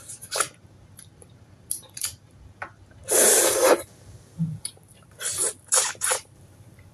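Mouth noises of someone eating fried tilapia by hand: short, wet chewing and sucking sounds as the fish head is picked apart, with one longer, louder noise about three seconds in.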